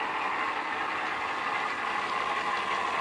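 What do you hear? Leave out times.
Sound decoder in a model British Rail Class 17 diesel locomotive playing its engine sound through the model's sugarcube speakers, running steadily as the model pulls its train.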